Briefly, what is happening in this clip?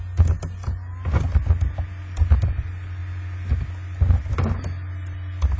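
Computer keyboard typing in short bursts of keystrokes with brief pauses between them, over a steady low electrical hum.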